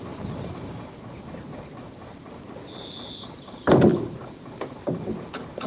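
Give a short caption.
A canal lift bridge's winding gear being cranked with a lock windlass, giving a steady low mechanical rumble.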